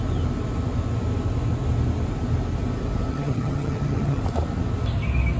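Steady low outdoor rumble with no distinct event, apart from a faint click about four and a half seconds in.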